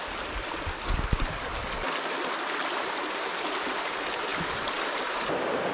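Shallow creek running over stones, a steady rush of water, with a few low thumps about half a second in.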